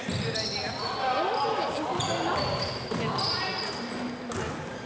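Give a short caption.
Basketball being dribbled and bouncing on a gymnasium's hardwood court during live play, with voices of players, coaches and spectators calling out, echoing in the hall.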